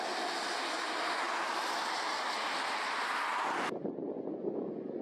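Mercedes-Benz eight-wheel tipper lorry passing close on a wet road, its engine note dropping in pitch as it goes by, under a loud hiss of tyres on wet tarmac. About three and a half seconds in, the sound cuts abruptly to a duller, quieter rumble of a distant lorry, with wind on the microphone.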